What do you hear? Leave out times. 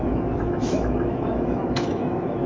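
Bar slot machine in play: short runs of even, quick ticks over steady tones, with about ten sharp clicks scattered through.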